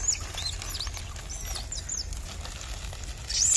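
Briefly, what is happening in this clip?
High-pitched squeaky animal calls.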